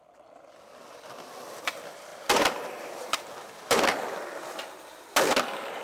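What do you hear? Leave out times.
Skateboard wheels rolling on pavement.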